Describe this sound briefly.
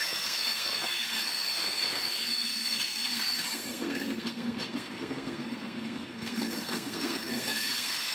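Dhumketu Express passenger coaches rolling slowly past as the train pulls into the station, with a steady high-pitched squeal.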